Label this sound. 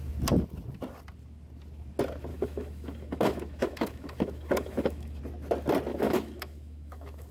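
battery pack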